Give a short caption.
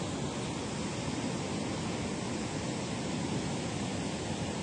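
Steady rush of water pouring through a dam spillway and churning in the tailwater below it.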